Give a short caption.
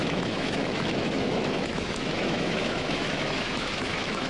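A low rumble of thunder.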